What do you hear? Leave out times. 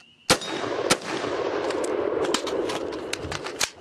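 Sig Sauer MCX Rattler short-barreled 5.56 rifle fired in two strings of rapid shots.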